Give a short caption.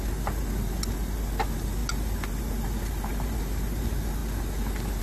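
A handful of light clicks and taps from metal kitchen tongs on a plate and cooked shrimp as the shrimp are set out, over a steady low background hum.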